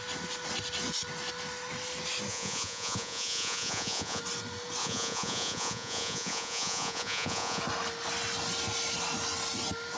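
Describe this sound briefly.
Vacuum cleaner motor running with a steady hum, its hose and crevice tool sucking and rubbing over car floor carpet in irregular scrapes.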